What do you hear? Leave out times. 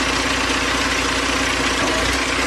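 Truck engine running steadily, powering the hydraulic pump of a truck-mounted grab crane.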